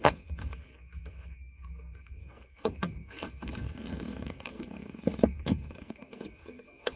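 Hard plastic clicks, knocks and scrapes as fingers push and work a round blank plug out of a plastic dashboard panel, opening the hole for a cigarette-lighter socket. A few sharp clicks stand out, spaced irregularly.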